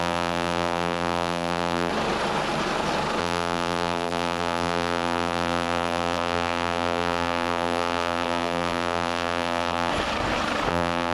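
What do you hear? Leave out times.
Air-ambulance helicopter hovering low and coming down to land, its engines and rotor running steadily and loud.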